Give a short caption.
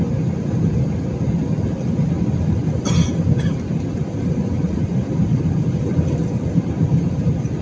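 Airliner cabin noise heard at a window over the wing jet engine: a steady rumble of the engines and the aircraft rolling on the runway.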